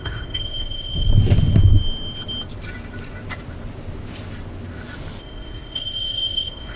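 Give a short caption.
Buzzer of a DIY metal detector kit beeping a steady high tone, its signal that the printed search coil senses metal.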